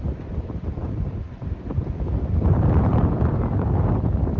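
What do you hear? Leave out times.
Strong, gusty wind buffeting a phone's microphone in surges.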